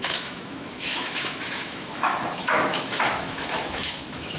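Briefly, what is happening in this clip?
Scattered camera shutter clicks, some in quick runs, mixed with the rustle and handling of contract papers being signed and passed along a table.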